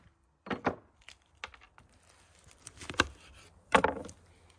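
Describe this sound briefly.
Cleaver chopping through raw beef legs on a wooden board: about ten heavy, irregularly spaced thunks, several of them with a short metallic ring.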